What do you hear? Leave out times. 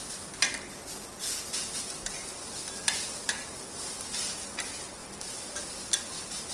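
Fried rice sizzling on a hot steel teppan griddle while two metal spatulas chop and turn it, clicking and scraping against the plate many times over a steady hiss.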